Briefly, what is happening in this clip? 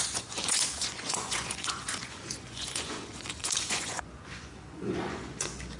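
Slime being squeezed and worked by hand.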